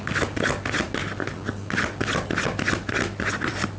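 A tarot deck being shuffled by hand: a quick run of crisp card snaps, about six a second, that stops just before the end.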